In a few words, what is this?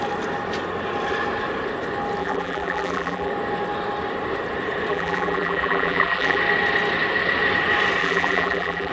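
machinery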